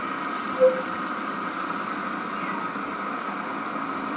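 Two fidget spinners spinning on a tabletop, each held down by its centre cap, giving a steady whir from their ball bearings. A short blip about a second in.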